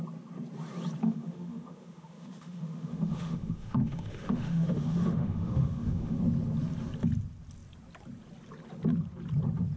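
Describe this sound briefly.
A solo canoe being paddled: paddle strokes in the water and water moving along the wooden hull, with the odd knock, picked up by a camera fixed to the canoe, unevenly loud with brief lulls.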